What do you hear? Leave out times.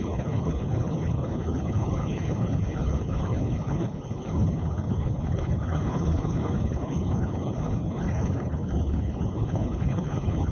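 Drone's motors and propellers running steadily in flight, recorded close up by a camera mounted on the drone itself. The sound is a constant high hiss over a low hum, with no change in pitch or loudness.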